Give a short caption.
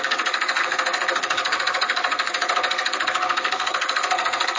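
Sankyo Dualux 1000 movie projector running: a steady, fast mechanical clatter from the film transport over an even motor hum.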